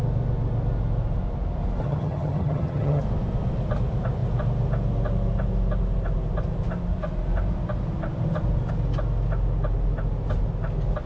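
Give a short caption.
Scania P410 truck's six-cylinder diesel engine and road noise in the cab, a steady low drone while driving.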